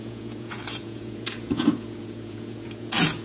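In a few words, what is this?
sandpaper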